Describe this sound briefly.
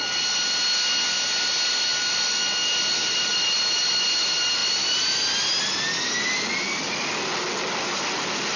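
AV-8B Harrier II's Rolls-Royce Pegasus turbofan during a vertical takeoff and hover: a loud, steady jet roar with a high whine.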